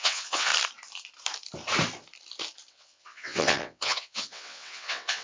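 Plastic packaging crinkling and rustling in a run of short crackles as tubes of foil cupcake liners are handled and packed back into their box.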